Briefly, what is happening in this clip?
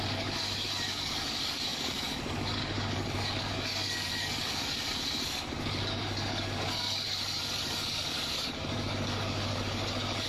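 Homemade engine-driven table circular saw ripping mahogany planks.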